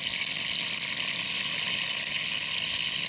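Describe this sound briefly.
Steady rushing of water swirling down into a hose submerged in a field channel, which keeps siphoning water into a 200-foot borewell by itself with the pump motor switched off.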